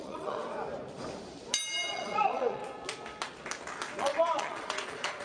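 Boxing ring bell struck once about one and a half seconds in, ringing and dying away within about a second, signalling the end of the round. Voices carry on around it, and scattered clapping follows.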